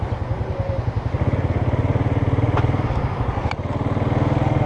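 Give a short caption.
Small motor scooter's engine running at low riding speed, heard from the rider's seat.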